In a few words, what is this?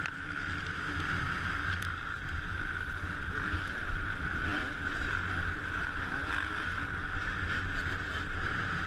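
dirt bike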